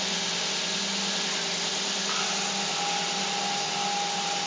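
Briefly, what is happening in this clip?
Belt grinder sanding the edge of a wooden scabbard piece: a loud, steady grinding hiss over the motor's hum.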